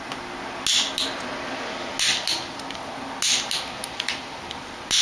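Sharp clicks from a barbecue lighter's piezoelectric igniter as the trigger is pressed again and again, each press a snap followed about a third of a second later by a softer click. These are test firings of the opened igniter, made to find the tiny spark that jumps between the crystal's copper cap and the case.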